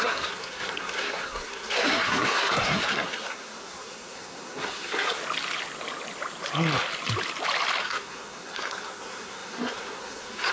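A person swimming in a river pool some way off: irregular bursts of splashing from arm strokes, with quieter lapping water between them.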